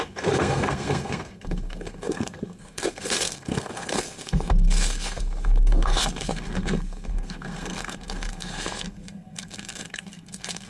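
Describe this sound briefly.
Crinkling and tearing of foil trading-card packs and their box wrapping as they are handled and stacked.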